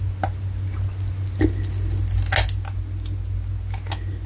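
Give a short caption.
Small knife blade scraping and clicking against the plastic underside of a computer mouse, working off a Teflon skate and its leftover adhesive. Mostly faint light clicks.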